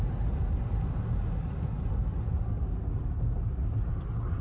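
Steady low rumble of a car being driven, road and engine noise with no change in pitch.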